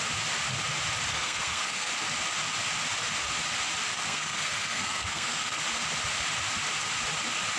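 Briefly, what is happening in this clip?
Heavy rain falling on trees, grass and a road: a steady, even hiss with no let-up.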